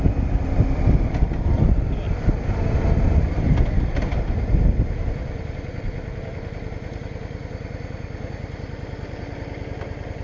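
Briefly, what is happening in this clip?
Yamaha DragStar V-twin motorcycle riding at speed, its engine mixed with heavy wind and road rumble.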